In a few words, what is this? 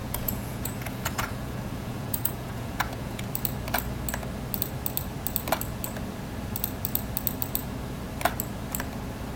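computer keyboard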